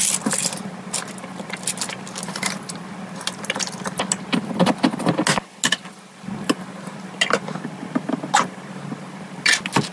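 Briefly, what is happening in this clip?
Wooden spoon scraping, tapping and clicking against a clear plastic container as it digs into a firm, cream-topped dessert that is harder than expected, with scattered sharp clicks over a faint steady hum.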